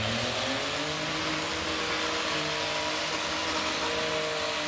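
Farmall tractor engine running hard under load as it pulls a weight-transfer sled, holding a steady pitch. A deep low hum dies away under a second in.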